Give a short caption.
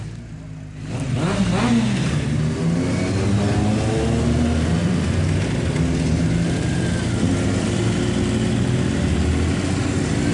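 Several motorcycle engines idling. After a brief drop in level, a string of motorcycles accelerate away one after another, each engine rising in pitch through the gears.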